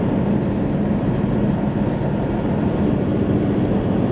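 Steady diesel engine and road noise heard inside the cab of a Hino truck tractor unit driving along the expressway.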